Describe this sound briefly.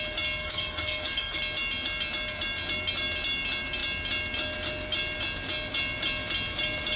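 Old mechanical grade-crossing bell ringing in quick, even strokes, over the low rumble of GE locomotives working hard in Notch 8 on a grade.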